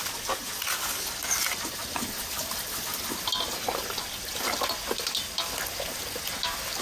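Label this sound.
food preparation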